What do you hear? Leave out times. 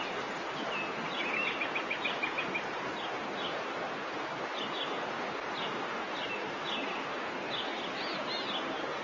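Yellow-vented bulbuls calling.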